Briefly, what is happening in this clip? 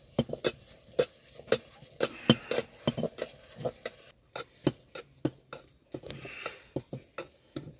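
Irregular clinks and clicks of metal objects knocking against each other, some sharp and loud, coming in quick clusters with short gaps.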